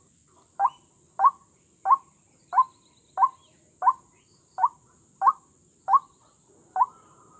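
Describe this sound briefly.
White-breasted waterhen (ruak-ruak) calling.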